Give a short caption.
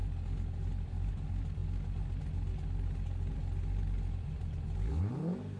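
2012 Corvette C6 Grand Sport's LS3 V8, with an aftermarket cam, Kooks headers, catless X-pipe and Borla exhaust, idling at the tailpipes.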